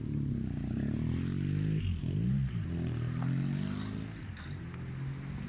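BMW car engine running under way, its revs rising and falling, with a sharp dip and recovery about two seconds in.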